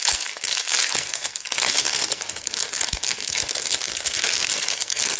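Plastic packaging crinkling and crackling as it is handled and pulled open, a dense run of crackles.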